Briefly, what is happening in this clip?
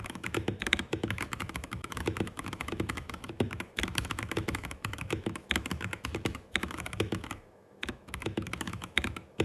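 Akko PC75B+ mechanical keyboard being typed on at about 80 words a minute, producing a dense run of keystrokes. The letter keys are stock Akko CS Jelly Pink linear switches and the modifiers are lubed Glorious Panda tactile switches.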